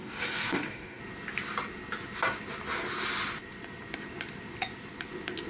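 Glass mixing bowl and silicone spatula knocking and scraping while a thick cream mixture is scraped out of the bowl into a metal cake pan: two sharp knocks, the louder about two and a half seconds in, two short stretches of scraping, then light ticks and clicks.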